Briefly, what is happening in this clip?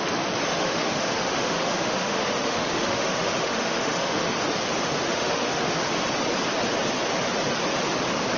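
River water rushing over rocky rapids in a steady, loud rush.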